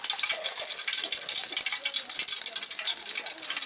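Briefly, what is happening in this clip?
Hot cooking oil crackling and sizzling in an aluminium pot on a portable gas stove.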